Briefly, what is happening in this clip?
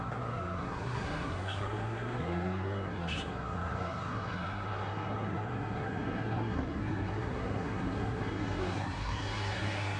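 A motor vehicle's engine running steadily as it drives along a road, its pitch shifting now and then with the throttle, over road and wind noise and the sound of passing traffic.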